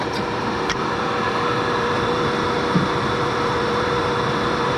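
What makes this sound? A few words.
hose crimper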